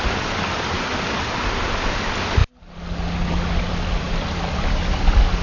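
Small moorland stream running over boulders, a steady rush of water. It cuts out abruptly about two and a half seconds in, then fades back up.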